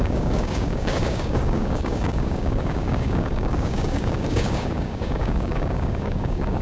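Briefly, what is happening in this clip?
Heavy wind buffeting the microphone from the open door of a fast-moving passenger train, over a steady rumble of the coach running on the rails. There is irregular clatter as the wheels cross the junction's points.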